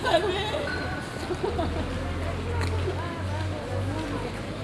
Av. Capart, Jette, Belgique - Bagpipe in a flea market
Cornemuse dans une brocante.
Tech Note : SP-TFB-2 binaural microphones → Olympus LS5, listen with headphones.